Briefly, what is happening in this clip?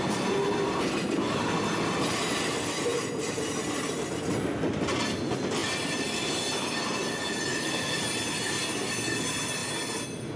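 Double-stack intermodal well cars rolling past on steel wheels, a steady loud rumble of wheels on rail with clacking over the joints and high flange squeal that comes and goes.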